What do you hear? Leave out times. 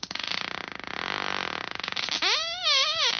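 A long human fart.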